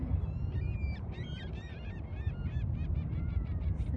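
A flock of waterbirds calling: many short, high-pitched calls follow one another rapidly and overlap, over a steady low rumble.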